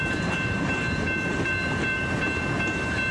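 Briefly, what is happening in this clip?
A freight train rolls through a grade crossing, its cars' wheels rumbling and clacking over the rails.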